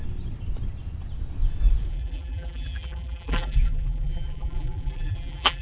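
Songbirds chirping and calling, with a low rumble at the start and two sharp clicks, about three and a half and five and a half seconds in.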